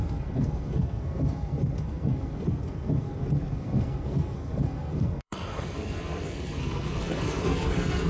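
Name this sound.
floodwater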